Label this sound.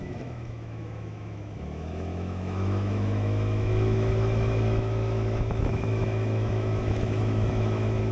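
scooter engine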